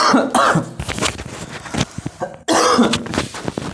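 A person coughing: two harsh coughs in quick succession, then another about three seconds in.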